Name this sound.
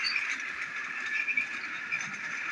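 toy train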